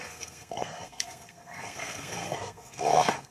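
A Rottweiler playing with a brick on bare dirt: scuffing of its paws and the brick, its breathing, and one short vocal sound from the dog about three seconds in.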